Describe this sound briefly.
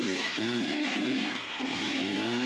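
Two-stroke engine of a KTM 300 XC TBI enduro dirt bike, heard from the rider's position, revving up and down again and again as the throttle is worked over rough trail, with quick rises and falls in pitch through most of the stretch.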